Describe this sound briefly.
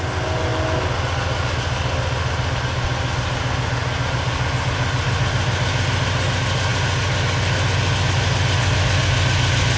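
Diesel-electric freight locomotive hauling a train slowly toward the listener: a deep steady engine rumble that grows gradually louder as it nears, with a steady higher whine over it.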